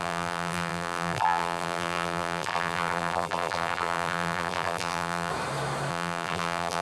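Metal clinks and knocks from a ported steel muzzle brake being handled and taken out of a lathe's three-jaw chuck, the sharpest clank about one and a half seconds in, over a faint low machine hum.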